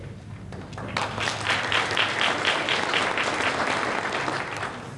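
An audience applauding in a hall. The applause starts about half a second in, swells, and fades out near the end.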